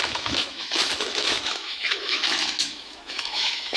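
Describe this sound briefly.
Someone moving fast through dense undergrowth.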